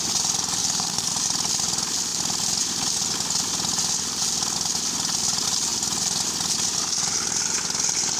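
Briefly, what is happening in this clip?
Engine-driven portable drum concrete mixer running steadily, its small engine going with wet concrete tumbling in the turning drum.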